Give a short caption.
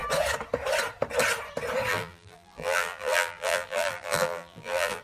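Metal spoon scraping round the bottom and sides of an aluminium pot while stirring thick, boiling-down energy-drink syrup.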